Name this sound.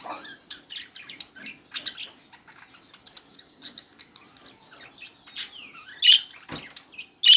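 budgie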